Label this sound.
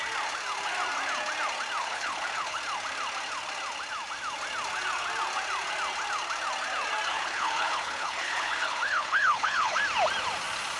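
siren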